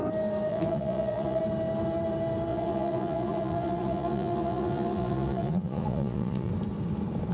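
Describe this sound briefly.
CYC Photon mid-drive ebike motor whining, rising steadily in pitch as the bike picks up speed.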